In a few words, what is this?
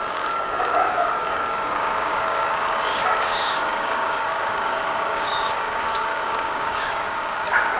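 RC boat motor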